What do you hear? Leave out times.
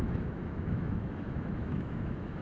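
Wind buffeting the microphone during a fast mountain-bike descent, mixed with the rumble of tyres rolling over a dirt trail; a loud, steady low rush that never lets up.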